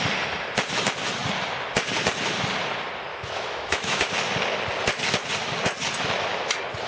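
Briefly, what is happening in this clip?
Glock pistol fired in rapid strings of shots, each sharp crack trailing off in a ringing echo.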